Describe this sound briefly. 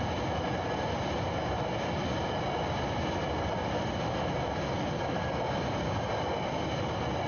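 Empty coal hopper wagons of a TasRail freight train rolling past at a steady speed: a continuous, even wheel-and-rail noise with a few steady high tones over it.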